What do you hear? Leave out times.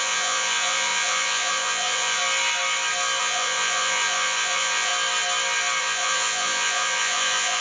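Barnhart power head grinding the rim of a 5-foot band sawmill's top wheel as the wheel turns.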